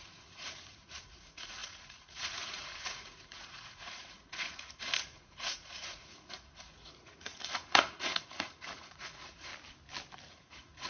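Dry fallen leaves and dead grass crackling and rustling as hands rummage through them, in irregular sharp crackles, the loudest about eight seconds in. Near the end, footsteps crunch on the dry leaf litter.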